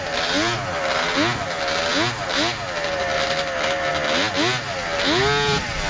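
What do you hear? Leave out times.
Vintage Ski-Doo snowmobile's two-stroke engine under way, revving up and down with the throttle.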